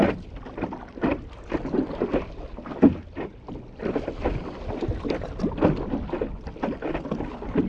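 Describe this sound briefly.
Double-bladed paddle dipping and splashing into the sea stroke after stroke.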